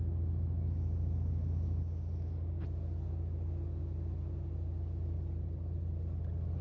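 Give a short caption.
A boat's engine running steadily while the boat is under way: a constant low drone.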